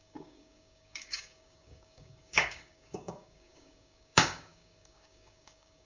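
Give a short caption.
Eggs being cracked against a plastic mixing bowl and their shells pulled apart: a handful of sharp taps and cracks.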